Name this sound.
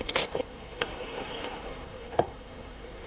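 square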